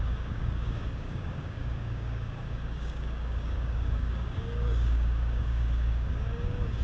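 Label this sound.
boat engine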